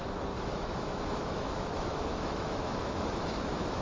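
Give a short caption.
Mazda MX5 race car's four-cylinder engine at racing speed, revving up and down through the gears, heard under heavy wind rush on the microphone.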